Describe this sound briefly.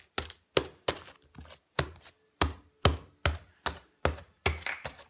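Old slime being pressed, folded and squeezed by hand on a glass tabletop.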